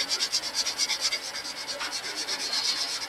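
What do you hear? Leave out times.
Colored pencil scratching faintly on paper in rapid, even back-and-forth shading strokes, laid down with light pressure.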